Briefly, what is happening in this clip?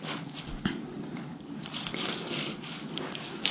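Serrated fillet knife cutting between a crappie fillet and its skin on a plastic cutting board.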